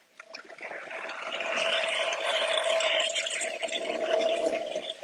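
Electric potter's wheel running with a steady hum while wet hands work the slip-covered clay plate, a wet swishing. It builds about half a second in and fades near the end.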